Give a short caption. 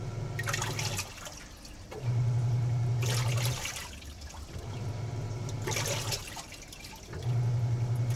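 Electrolux EWT705WN washing machine agitating its wash load.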